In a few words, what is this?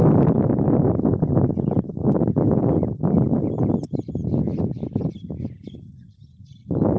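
wind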